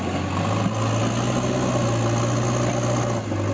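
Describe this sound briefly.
JCB 3DX backhoe loader's diesel engine running as the machine drives and works its front loader bucket.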